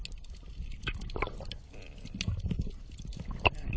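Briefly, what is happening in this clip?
Knocks, clicks and scrapes with gurgling, heard through an underwater camera, as a diver handles the camera and works among seabed rocks.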